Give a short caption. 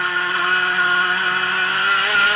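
Two-stroke superkart engine at high revs, heard onboard. Its pitch climbs steadily and steps down sharply at each upshift, again and again.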